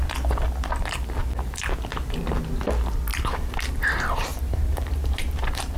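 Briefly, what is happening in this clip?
Close-miked chewing of tandoori chicken: a steady run of wet mouth clicks and smacks.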